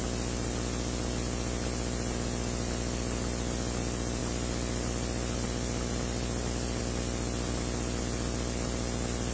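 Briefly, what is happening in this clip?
A steady, unchanging low hum with a layer of hiss over it.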